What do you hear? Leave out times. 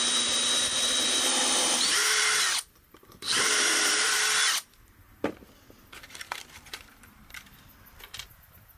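Cordless DeWalt drill boring into a softwood block in four bursts, two long and two short, now run forward instead of in reverse. The motor whine holds steady through each burst.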